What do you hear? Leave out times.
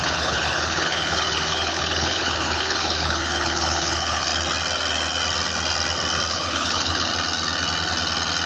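Belarus 510 tractor's diesel engine running steadily while it pulls a heavily loaded sugarcane trolley.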